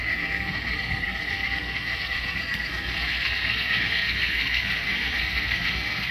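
Model GP9 diesel locomotive's electric motor and gear drive whirring steadily as it runs along the track pulling freight cars, with the rolling of wheels on rails; the whirr grows louder about three seconds in as the train comes closer.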